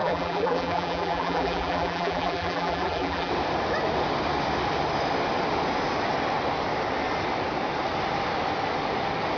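Komatsu backhoe loader with a hydraulic breaker at work on asphalt, giving a loud, steady, dense clatter with no pauses.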